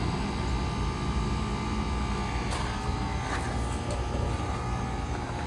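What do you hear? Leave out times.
Outdoor unit of a 5-ton Ruud heat pump running steadily with a humming tone.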